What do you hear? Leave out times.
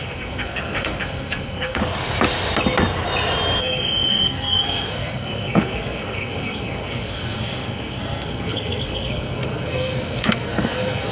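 Outdoor evening ambience: a steady low background, short bird calls now and then, and about a dozen sharp clicks or snaps scattered through.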